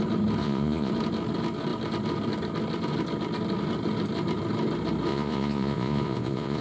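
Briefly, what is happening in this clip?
Aquarium pump running with a continuous mechanical hum and buzz, holding steady throughout.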